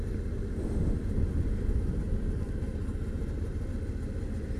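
Steady low rumble of a vehicle on the move, mostly road and wind noise.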